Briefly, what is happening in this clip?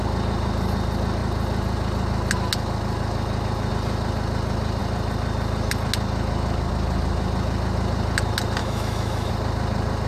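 Car engine idling steadily.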